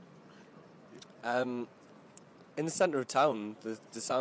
Sonic Memories, interview series. Asking people memories about sound.